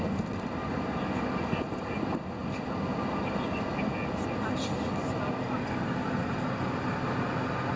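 Steady road and engine noise heard from inside a passenger van's cabin as it drives along a highway.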